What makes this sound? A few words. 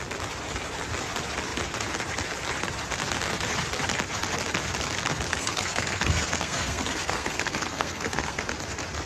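rain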